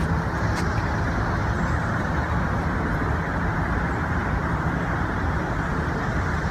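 Steady low rumbling background noise with no distinct events, and one faint click about half a second in.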